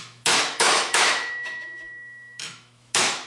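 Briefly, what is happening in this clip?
Steel body hammer striking a sheet-steel patch panel clamped over a wooden and steel hammer form, bending its wheel-arch flange down over the buck.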